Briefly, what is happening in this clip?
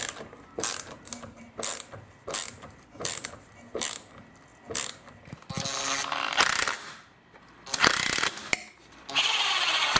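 Power drill drilling pilot holes for a bracket.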